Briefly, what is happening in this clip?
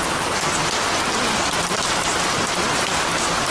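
Steady rain falling, an even hiss with scattered drop ticks throughout.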